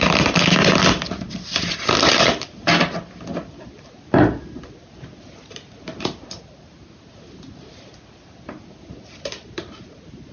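A deck of tarot cards is shuffled by hand in two rustling bursts. About four seconds in, the deck knocks sharply once on the wooden tabletop, followed by soft taps as cards are laid down on it.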